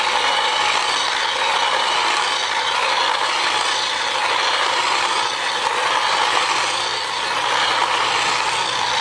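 Miss & Chief Mini Racing toy RC car's small electric motor and plastic gears running, a steady, gritty mechanical whir as the car drives.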